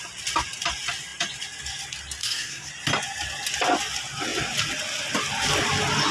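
Light clicks and knocks of metal parts being handled in a van's engine bay, scattered irregularly. A hiss builds up steadily over the last couple of seconds.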